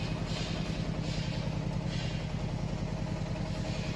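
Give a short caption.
Diesel engine of a hydraulic concrete block machine running steadily at a constant speed.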